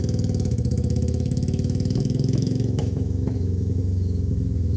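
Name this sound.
motorcycle engine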